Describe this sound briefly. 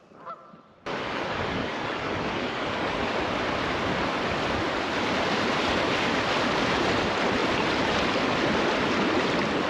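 Rushing water of a shallow river riffle splashing around a kayak as it runs through.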